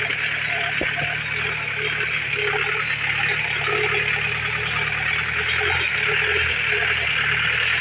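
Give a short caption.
Mahindra jeep engine running under load as the jeep climbs a rough dirt forest track, slowly getting louder as it comes closer.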